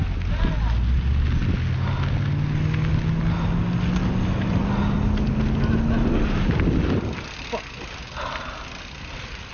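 Mountain bike riding on a dirt trail heard from a rider's camera: wind rumble on the microphone and tyre noise, with a hum that rises slowly in pitch over several seconds. The sound drops away suddenly about six and a half seconds in, leaving a quieter stretch with a few brief voices.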